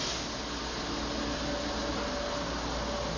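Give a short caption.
Commercial pre-rinse sprayer hissing as its water jet hits a plastic cutting board.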